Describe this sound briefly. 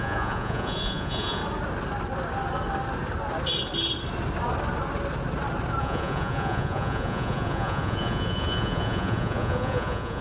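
Steady din of traffic and idling engines beside a bus.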